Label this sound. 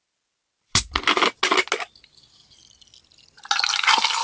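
soda pouring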